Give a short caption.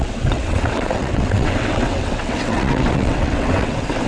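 Mountain bike riding over a rough, rocky trail: a steady rumble of tyres and knocks from the bike, with wind buffeting the microphone.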